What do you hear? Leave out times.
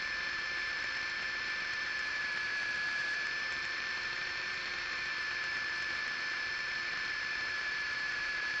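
MJX F645 RC helicopter's electric motor and rotor drive whining steadily in flight, heard close up through its own onboard camera.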